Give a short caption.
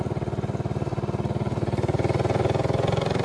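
Motovox minibike's modified Predator 224cc single-cylinder four-stroke engine running under way, its revs rising and falling as it is ridden.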